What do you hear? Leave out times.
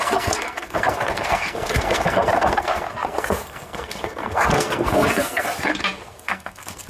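Clear plastic bag around a keyboard crinkling and rustling as it is handled, with cardboard box parts scraping and knocking as the keyboard is lifted out of its box.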